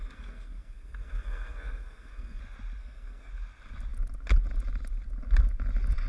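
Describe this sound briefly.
Wind buffeting a helmet-mounted action camera as a skier runs down the slope, a deep rumble with skis hissing on the snow that swells and fades. Several sharp knocks cut through, from the skis and the ride.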